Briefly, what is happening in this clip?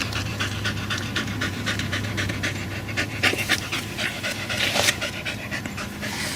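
Staffordshire bull terrier panting hard in quick, even breaths, cooling down after agility exercise in the heat.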